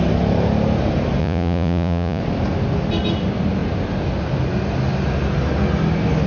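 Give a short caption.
Busy city street traffic: a continuous stream of motorcycles and cars passing close by, with a steady engine hum.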